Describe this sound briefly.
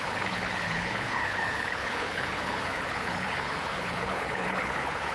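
Steady outdoor background.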